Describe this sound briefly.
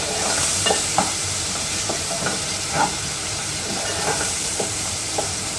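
Sliced onions sizzling in hot oil, frying until translucent, while a wooden spatula stirs them, scraping and knocking irregularly against the aluminium pot.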